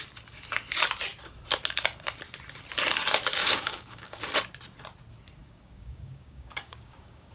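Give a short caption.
Sticker packet wrapper being crinkled and torn open by hand, in irregular bursts of rustling and tearing.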